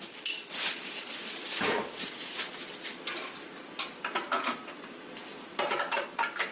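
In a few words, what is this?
metal clinks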